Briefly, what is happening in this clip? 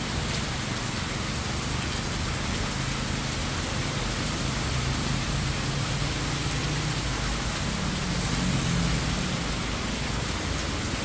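Heavy tropical downpour: a steady, dense hiss of rain pouring onto wet pavement and surfaces, with the low hum of vehicles idling and moving through the water underneath.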